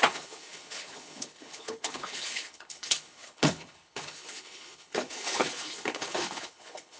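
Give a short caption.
Cardboard scraping and rustling as a boxed LEGO set is slid out of a cardboard mailer and handled.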